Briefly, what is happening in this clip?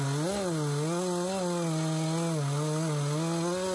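Gas chainsaw ripping lengthwise through an apple log under load, its engine pitch wavering as it cuts.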